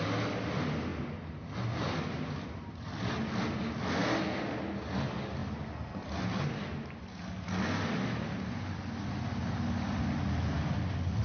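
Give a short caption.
Monster truck's supercharged V8 engine revving hard over and over, its pitch surging up and down as the throttle is worked while the truck drives the dirt course.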